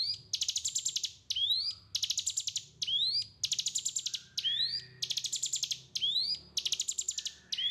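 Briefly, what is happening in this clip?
Ciblek gunung, a prinia, calling over and over.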